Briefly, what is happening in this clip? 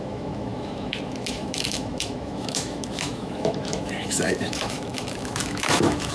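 Clear plastic wrap on a stack of comic books being slit with a small cutter and peeled away.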